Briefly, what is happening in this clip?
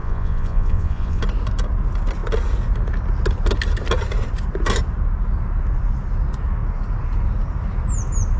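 Outdoor garden ambience: a steady low rumble of distant traffic, with scattered clicks and knocks.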